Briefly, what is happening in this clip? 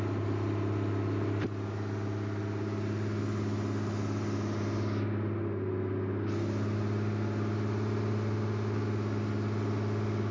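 Fishing boat's engine running steadily while the boat is under way, a loud, even drone with a constant pitch.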